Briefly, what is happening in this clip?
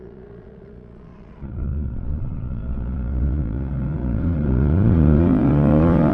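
Koenigsegg Agera's twin-turbo V8 accelerating at full throttle.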